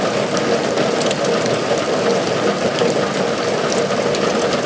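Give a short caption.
Rain falling on a window and the ledge outside it.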